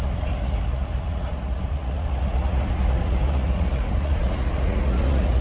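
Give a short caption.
Diesel engine of a Mitsubishi Canter minibus running as it drives, heard from inside the cab as a steady low rumble.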